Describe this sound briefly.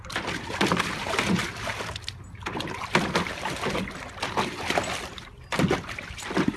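A dog wading in a plastic kiddie pool.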